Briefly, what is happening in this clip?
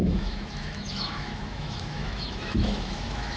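Thick liquid slurry sloshing and slapping in a pit in the ground as it is stirred by hand and with a stick, giving a series of dull, low thuds, several of them in quick pairs.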